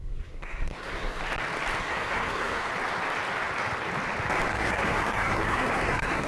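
Congregation applauding in a hall. The clapping starts under a second in and grows louder about halfway through.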